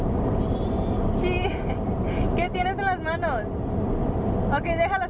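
Steady road and engine noise inside a moving car's cabin, with a young child's high voice babbling a few times.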